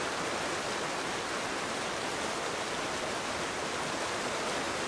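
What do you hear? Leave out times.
Creek water rushing steadily over rocks at a lake outlet.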